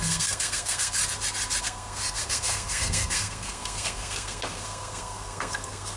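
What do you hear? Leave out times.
Fingertips pressing and rubbing gilding flakes (thin metal leaf) onto glued card: a faint, scratchy rustle of crinkling foil flakes and paper.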